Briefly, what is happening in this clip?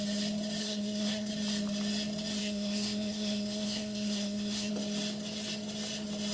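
Electric treadmill running: a steady motor hum with a fast, even ticking from the moving belt and rollers.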